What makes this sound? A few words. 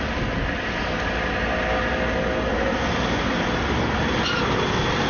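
jet engine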